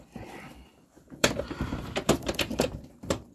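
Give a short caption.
A door lock and latch being worked open by hand: a run of irregular clicks, rattles and knocks.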